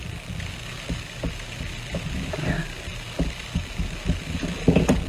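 Light taps and ticks of a pencil and metal ruler marking cardstock on a craft mat, over a low steady hum, with a few louder knocks near the end.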